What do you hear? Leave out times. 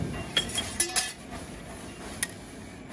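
Thin sheet-steel trowel blanks clinking and clattering against each other as they are handled and fed between the steel rollers of a small motor-driven roller machine, over a steady low hum.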